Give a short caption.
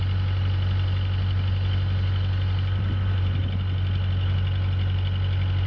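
Four-cylinder Kubota V1505 diesel engine of a ride-on trencher running steadily.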